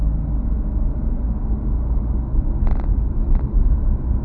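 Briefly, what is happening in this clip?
A car being driven: steady low engine and road rumble.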